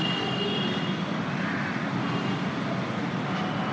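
Steady background rumble of town traffic, with a faint high whine in the first second or so.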